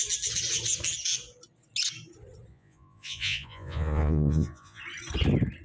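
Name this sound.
budgerigar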